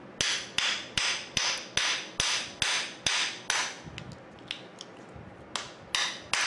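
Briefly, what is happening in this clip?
Steel claw hammer rapidly striking a microwave oven transformer's iron core to knock a part loose.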